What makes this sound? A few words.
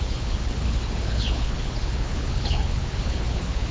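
bird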